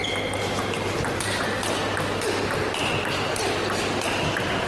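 Table tennis rally: the ball clicking off the bats and the table, about three or four hits a second, over the steady hum of a sports hall.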